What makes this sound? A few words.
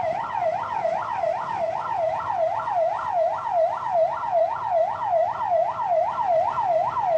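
ambulance siren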